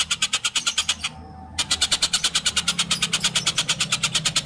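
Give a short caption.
Oriental dollarbird giving its long, harsh chattering call.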